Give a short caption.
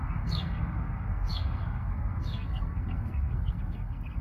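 Young chicks peeping.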